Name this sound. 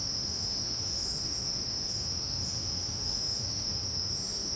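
insects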